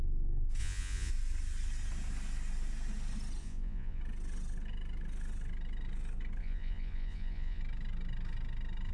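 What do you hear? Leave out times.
Interior of a Scania OmniCity city bus: a steady low engine and road rumble.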